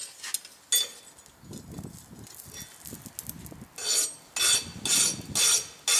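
A file scraped in short strokes, about two a second, across a freshly oil-quenched coil-spring steel awl held in tongs, after a few clicks and handling sounds. The file is not biting, the sign that the quench has hardened the steel.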